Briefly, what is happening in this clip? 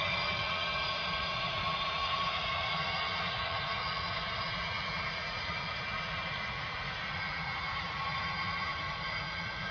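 Model Union Pacific SD70M diesel locomotive pulling a train of loaded coal hopper cars past: a steady running whine and hiss with the rolling of the cars on the track, slowly fading as the locomotive moves away.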